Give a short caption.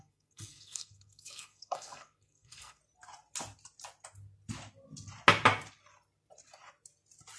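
A hand squishing and stirring a wet sesame-and-anise batter in a clay bowl while milk is poured in from a glass: irregular squelches, drips and splashes.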